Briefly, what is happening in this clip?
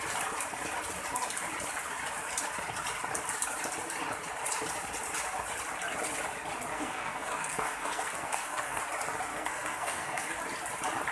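Steady rushing hiss of rain falling, with a fine crackle on top.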